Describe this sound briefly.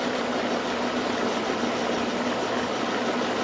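Milling machine running steadily with an end mill cutting a slot in the workpiece: a constant motor and gear hum with a thin high whine.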